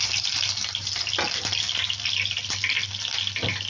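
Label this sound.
frying onions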